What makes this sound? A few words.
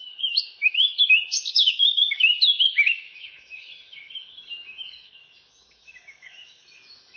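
songbird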